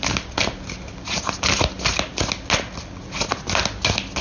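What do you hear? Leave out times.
A deck of oracle cards being shuffled by hand.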